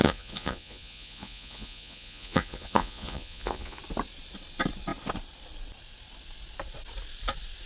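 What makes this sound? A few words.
cooking fire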